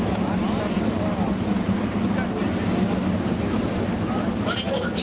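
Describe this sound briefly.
Sprint car engines running at a steady idle, several together, with no revving, under the chatter of nearby spectators.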